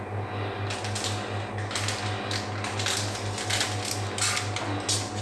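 A plastic wet-wipes packet crinkles and clicks in irregular crackling bursts as latex-gloved hands handle it, busiest in the second half. A low pulsing hum runs steadily underneath.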